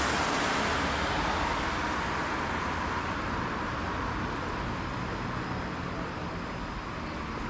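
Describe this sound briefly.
Road traffic noise on a city street.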